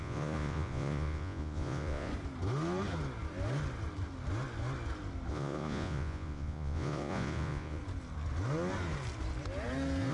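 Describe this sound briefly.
Snowmobile engine worked in short throttle bursts.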